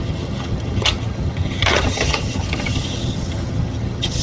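A sheet of printer paper being folded and creased by hand on a tabletop: a few short rustles and sliding strokes, the loudest about two seconds in, over a faint steady low hum.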